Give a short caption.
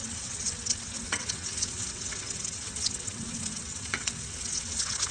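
Chicken kabab patties frying in hot oil in a black wok, a steady sizzle and crackle of bubbling oil. A metal spatula clicks against the pan a few times.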